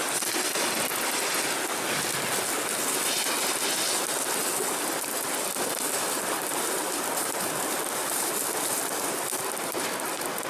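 Steady rushing of a river over rapids, with scattered sharp crackles and pops from a campfire frying pancake batter in a pan.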